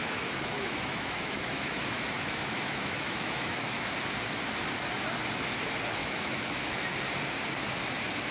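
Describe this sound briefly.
Steady rushing of a waterfall, water pouring and splashing over rocks in a stream, with an even level throughout.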